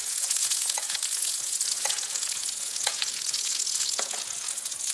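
Scallops searing in a hot pan in butter that is browning to beurre noisette: a steady high sizzle with scattered small crackles.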